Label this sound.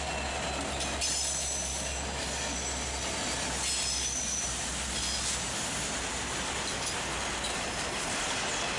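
freight train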